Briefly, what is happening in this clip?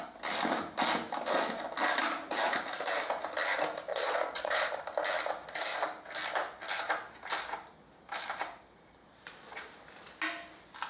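Hand socket ratchet clicking in quick runs as the oil sump's nuts and bolts are tightened.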